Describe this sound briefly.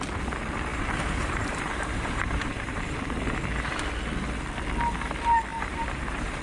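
Wind buffeting a handlebar-mounted GoPro on a mountain bike, with tyre noise and small rattles from riding a dirt singletrack.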